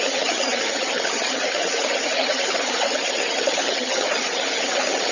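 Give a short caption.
Forest stream running steadily over a small rocky cascade into a pool, a continuous rushing and trickling of water, with a thin steady high-pitched tone above it.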